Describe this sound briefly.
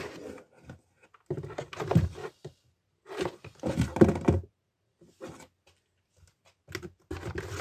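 Cardboard packaging rustling and scraping in short bursts as chainsaw parts are lifted out of the box, with a few dull knocks of plastic against cardboard.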